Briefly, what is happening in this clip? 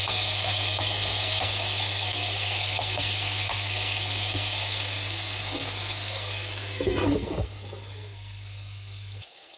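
Diced chicken breast sizzling in hot olive oil in a non-stick wok. The sizzle jumps up as the lid comes off and grows louder, while a slotted spatula stirs the pieces with scattered scrapes and taps against the pan.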